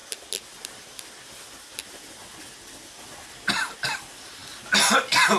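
A person coughing: two coughs a little before four seconds in, then three louder coughs in quick succession near the end. A few faint clicks come earlier.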